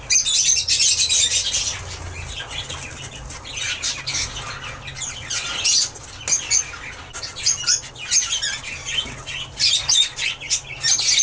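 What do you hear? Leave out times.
Zebra finches calling.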